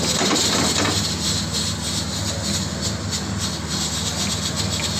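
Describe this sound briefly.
Steady hiss of a gas stove burner under an aluminium pot of soaked dal.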